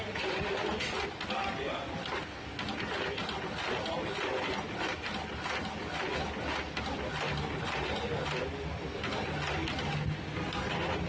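Epson L1110 inkjet printer running its self-test print after a head cleaning: a steady run of irregular clicks and clatter from the print-head carriage and paper feed. A low hum joins in the later part as the test page feeds out.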